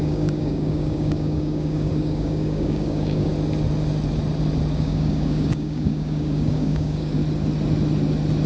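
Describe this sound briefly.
Boat's outboard motor running steadily at low speed, a constant low hum.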